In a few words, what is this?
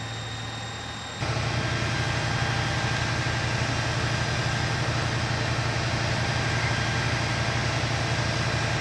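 vehicle engine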